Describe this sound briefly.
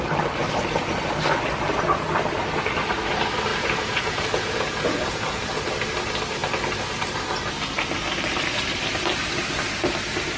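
A gordita of chile-red corn masa dough frying in a small pot of hot oil.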